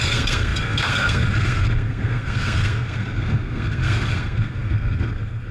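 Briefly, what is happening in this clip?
Gusty wind buffeting a helmet-mounted camera's microphone.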